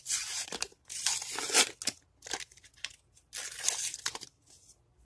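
A small handmade paper packet being torn open and unfolded by hand: paper crinkling and tearing in three main bursts, with small rustles and clicks between them.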